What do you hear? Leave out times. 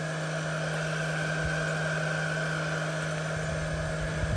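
Small cooling fan in a single-serve coffee maker running with a steady hum, switched on after brewing to cool the unit down.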